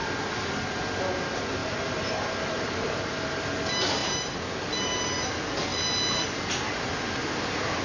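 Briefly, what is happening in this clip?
Steady running noise heard inside a metro train car.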